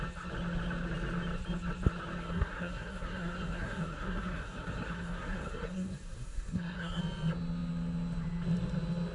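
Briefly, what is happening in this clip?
Printrbot Play 3D printer running a print: its stepper motors whine in steady tones that change pitch from one move to the next, over a constant low hum, with a few light ticks.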